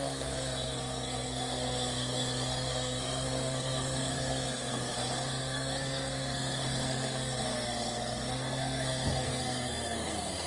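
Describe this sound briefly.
Gas-powered walk-behind concrete saw running and cutting dry through a concrete slab, with a steady engine note and a continuous grinding hiss from the blade. The engine pitch dips briefly a few times as the blade bites under load.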